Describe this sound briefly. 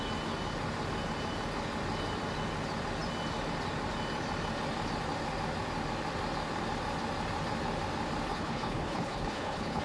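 Class 158 diesel railcar standing at the platform with its diesel engines idling steadily.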